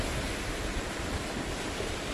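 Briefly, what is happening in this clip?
Lake waves washing and breaking against large shoreline boulders, with wind rumbling on the microphone.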